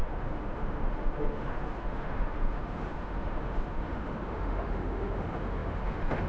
Tweede Atjehstraat, Indische Buurt, Amsterdam, Netherlands - Muiderpoort Station
Fireworks, a dog, and trains
December 2018